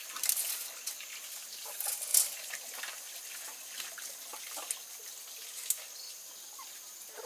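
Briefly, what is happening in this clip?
Trickling, splashing water with irregular small knocks and clicks scattered through it.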